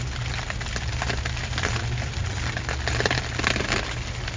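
Rain pattering on the plastic tarp sheltering the microphone: a steady, dense crackle of small drop ticks, a little louder about three to four seconds in.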